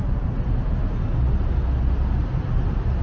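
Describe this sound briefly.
Steady city road traffic from a busy intersection below: cars and motorbikes running, heard as a continuous low rumble.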